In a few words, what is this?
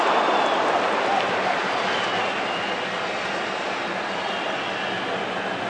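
crowd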